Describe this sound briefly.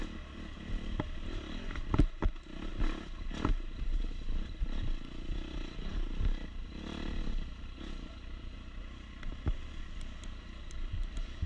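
A 250 SX dirt bike's engine revving up and down under racing throttle, with clatter and several sharp knocks from the bike over rough ground.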